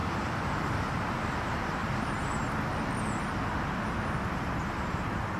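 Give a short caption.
Steady outdoor street ambience: a continuous rumble of vehicle and traffic noise, with a few faint high chirps above it.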